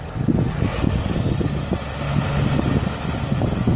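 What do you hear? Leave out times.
International 5088 tractor's six-cylinder diesel engine running while its front loader is raised, heard under a gusty rumble of wind buffeting the microphone.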